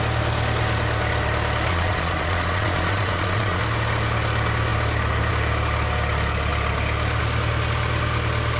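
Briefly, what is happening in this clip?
Caterpillar D4C crawler dozer's diesel engine idling steadily.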